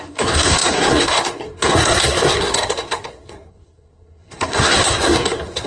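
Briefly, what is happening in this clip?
Old Tecumseh four-stroke edger engine being pull-started with its recoil starter.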